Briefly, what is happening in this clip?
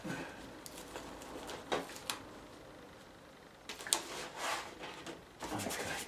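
Handling noises from a watercolour painting on its board being shifted up on an easel: scattered light knocks, scrapes and paper rustles.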